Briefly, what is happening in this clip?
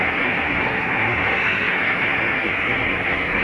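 Steady, unchanging machine noise: a constant loud hiss and drone with a faint steady tone in it.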